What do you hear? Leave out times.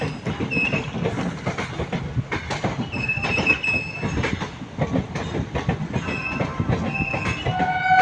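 Indian Railways sleeper-class passenger coaches rolling past, their wheels clattering over the rail joints in a steady run of clicks, with scattered brief high squeals.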